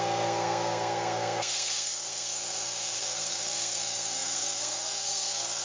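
A steady hum gives way about one and a half seconds in to a loud hiss of compressed air from a blow gun aimed at a metal wagon-wheel fidget spinner. A faint whine rises slowly in pitch under the hiss as the spinner speeds up.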